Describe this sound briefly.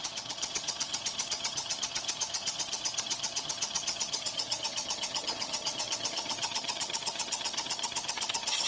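Small two-stroke generator engine converted to run through a 12-volt solenoid inlet valve and an auxiliary exhaust, running with a rapid even beat of valve clicks and exhaust puffs.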